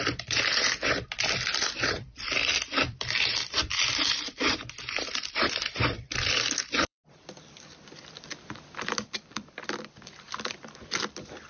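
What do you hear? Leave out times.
Hands squeezing, stretching and kneading slime: wet squishing with dense, rapid crackling and popping of trapped air.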